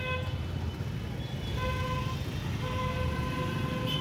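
Street traffic with a vehicle horn honking three times: a short honk at the start, another about two seconds in, and a longer one from about three seconds in, over a steady low rumble of motorbike and scooter engines.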